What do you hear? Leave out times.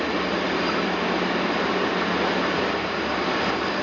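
Class 229 diesel-hydraulic locomotive running as it approaches and passes at the head of a passenger train.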